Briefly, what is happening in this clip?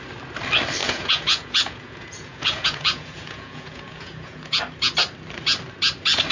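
Small wild-caught songbirds crowded in a cage, giving many short, high chirps in irregular clusters.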